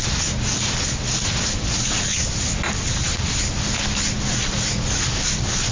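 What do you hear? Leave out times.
Hands massaging bare skin on a patient's upper back.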